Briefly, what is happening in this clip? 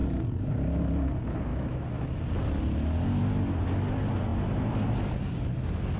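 ATV engine running hard while riding through soft sand, its note rising and falling with the throttle.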